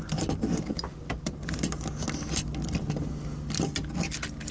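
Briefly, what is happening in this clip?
Hard plastic clicks and rattles of a Transformers Soundwave action figure being handled, its leg and foot parts pulled out and snapped into place, a run of irregular sharp clicks over a steady low hum.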